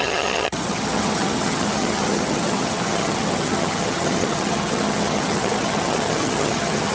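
Steady rush of running tap water, which starts abruptly under a second in.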